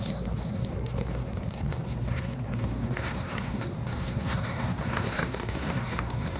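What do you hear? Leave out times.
Small toy-packet wrapper crinkling and crackling steadily as fingers work it open.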